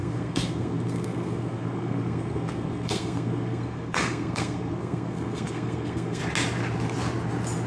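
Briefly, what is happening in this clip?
Hands picking and prying at a tightly sealed package to get it open: scattered sharp clicks and scrapes.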